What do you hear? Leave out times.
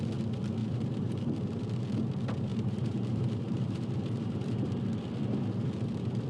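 Steady road noise inside a moving car on a wet road.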